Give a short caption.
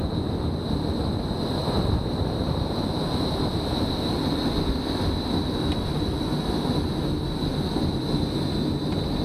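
Velomobile rolling on asphalt: a steady low rumble of tyre and road noise boomed by the enclosed shell, mixed with wind.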